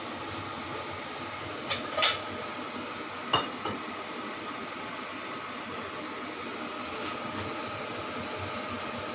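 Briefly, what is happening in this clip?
Metal ladle clanking and scraping against a steel wok of frying diced cucumber.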